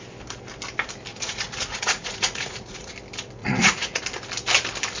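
Foil wrapper of a Panini Prizm football card hobby pack being torn open and crinkled in the hands. It makes a quick, irregular run of crackles that grows louder after about half a second, with louder crinkles near the end.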